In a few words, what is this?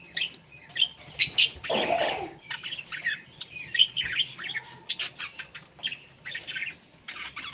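budgerigar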